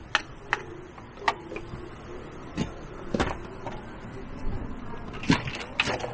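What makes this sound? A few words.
kitchen tools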